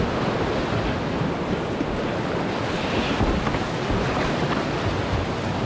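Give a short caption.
Whitewater rapids rushing and splashing steadily around a kayak as it runs through a rapid, heard close up from the boat itself, with spray and wind hitting the microphone.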